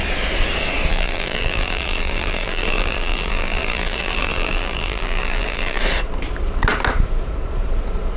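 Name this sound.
whipped cream can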